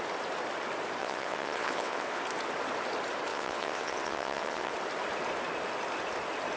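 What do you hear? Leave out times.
River water running steadily, an even, unbroken rush of moving water.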